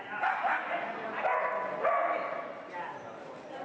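Dogs barking and yipping again and again, over a background of voices.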